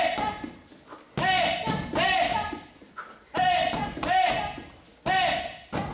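Taekwondo kihap shouts, two people taking turns, each with a sharp thud as a kick hits a freestanding kicking bag. The shout-and-kick pairs come in quick succession about every two seconds.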